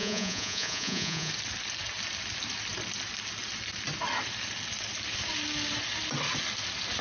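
Onion, ginger and red bell pepper strips sizzling in a nonstick frying pan, with a steady high hiss throughout. From about the middle on, a spatula stirs them, clicking and scraping against the pan a few times.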